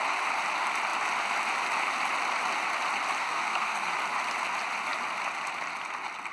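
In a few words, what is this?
audience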